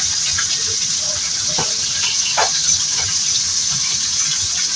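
Tamban fish frying in hot oil: a steady sizzle with scattered small crackles and pops.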